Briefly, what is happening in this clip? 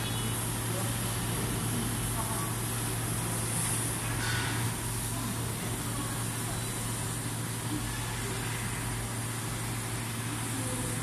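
CNC fiber laser cutting 8 mm carbon steel plate: a steady hiss of the gas jet from the cutting head and the molten cut, over a steady low hum.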